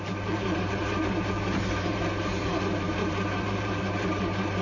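Sieg C3 mini metal lathe running, its motor and spindle turning at a steady speed with a constant hum.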